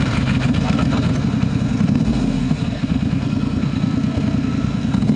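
Ducati Scrambler's air-cooled L-twin engine running at idle, a steady, rapid low pulsing just after being started.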